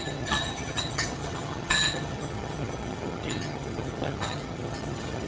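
Drinking glasses clinking as they are handled behind a bar: a scattering of short clinks with a ringing note, the loudest about one and a half seconds in.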